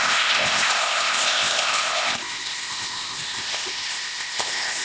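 Meat and potato pieces with turmeric and spices sizzling as they fry in hot oil in a wok. The sizzle thins a little about two seconds in.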